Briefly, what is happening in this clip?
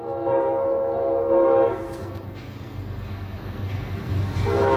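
Passenger train air horn sounding a multi-note chord.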